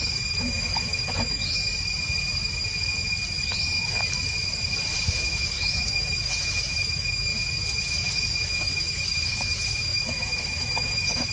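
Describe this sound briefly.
Tropical forest ambience dominated by a steady, high-pitched insect drone, over a low rumble.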